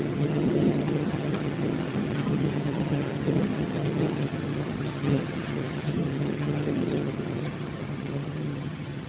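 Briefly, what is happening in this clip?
Thunder rumbling over steady heavy rain in a severe thunderstorm.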